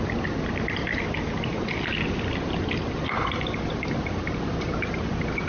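Cocktail pouring from a stainless steel shaker through a fine-mesh strainer into a glass of ice: a faint, steady trickle with small drips, and one sharper clink about three seconds in.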